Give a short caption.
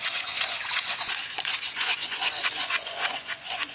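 A knife blade scraping the scales off a whole fish on a wooden cutting board, in quick repeated strokes.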